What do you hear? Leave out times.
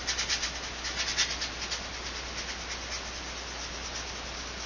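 Flat nylon brush scrubbing acrylic paint onto canvas.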